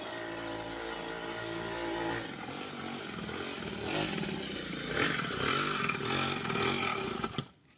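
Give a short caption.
Small two-stroke engine of a kids' mini dirt bike running and revving unevenly, its pitch rising and falling.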